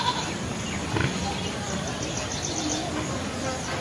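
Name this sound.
animal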